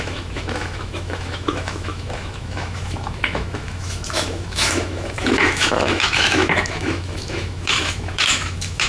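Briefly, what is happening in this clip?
Close-miked mouth sounds of eating macaroni and cheese and Flamin' Hot Cheetos.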